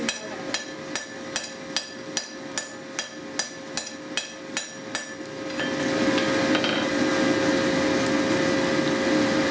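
Hand hammer striking a bar on a blacksmith's anvil in quick, even blows, about three a second. Near the middle the hammering stops and a steady whirring noise takes over.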